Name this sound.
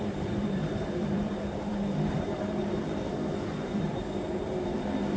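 train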